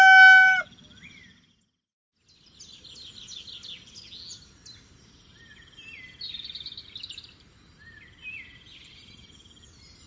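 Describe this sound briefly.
A rooster crows.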